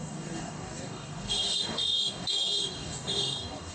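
A high-pitched vehicle horn honking four short times in quick succession, starting about one and a half seconds in, over a murmur of people's voices.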